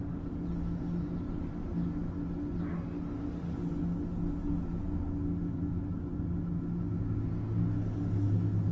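A steady low mechanical hum, with a deeper tone joining about six and a half seconds in.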